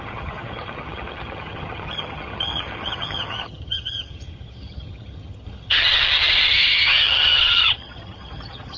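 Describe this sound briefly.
Black-winged kites calling.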